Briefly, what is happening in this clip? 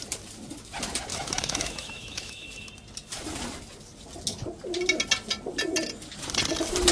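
Several domestic pigeons cooing over and over in a small loft, a low throaty warble, with a few brief higher-pitched chirps now and then.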